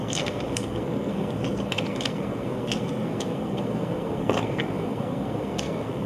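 Light clicks and ticks of a camera in a metal rig cage being handled, fingers working small parts on its side, with a steady low hum underneath.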